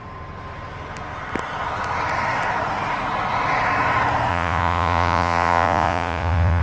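Mercedes Sprinter van's common-rail diesel idling at about 680 rpm, heard from inside the cab. A single click comes about a second in, then a rushing noise swells, and a deeper hum gets louder near the end.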